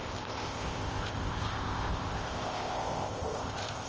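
Steady low rumbling outdoor noise, with a few faint clicks as a foil tray is set down on the grill grate.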